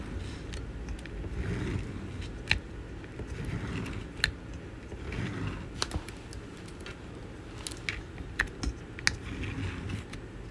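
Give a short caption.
Diamond painting drill pen pressing round drills onto the sticky canvas: faint, irregular small clicks and taps, with soft rustling now and then.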